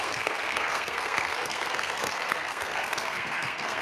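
Audience applauding: a steady, dense clapping from a roomful of people.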